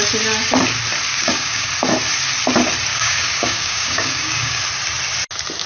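Chopped onions sizzling in hot ghee in a metal pot, with a wooden spoon stirring them and scraping and tapping against the pan a little over once a second. The sizzle breaks off for an instant near the end.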